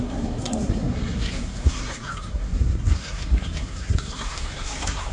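Water sloshing and dripping as a wet cast net is drawn up by hand out of the river, with small irregular splashes.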